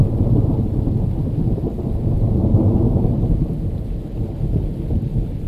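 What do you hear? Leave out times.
Thunder.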